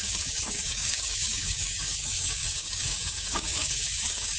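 Chicken wings sizzling steadily in a little hot oil in a non-stick frying pan as they are turned with a wooden spatula and lightly browned on all sides.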